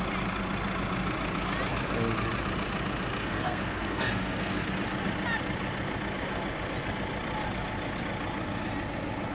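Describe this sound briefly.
Farm tractor engine running close by as it tows a parade float, a steady low rumble.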